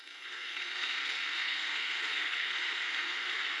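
Large audience applauding, building up over the first second and then holding steady.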